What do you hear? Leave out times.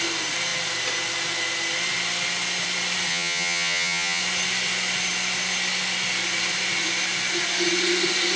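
Countertop blender running steadily at full speed with a constant motor hum.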